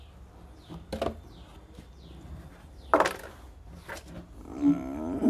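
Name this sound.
plastic tray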